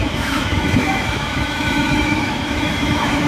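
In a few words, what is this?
freight train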